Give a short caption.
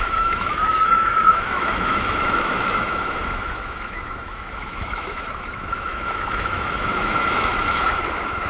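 Small sea waves sloshing and lapping around a camera held at the waterline, muffled, swelling and easing, with a steady thin whine underneath.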